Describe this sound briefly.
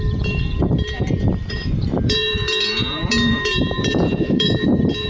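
Cowbells on grazing cattle ringing in steady, overlapping tones, over a low rushing noise.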